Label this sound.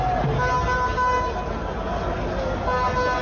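horn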